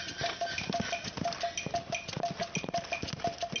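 Horse running under a rider, heard from the saddle: quick, regular hoofbeats mixed with rattling and jingling tack.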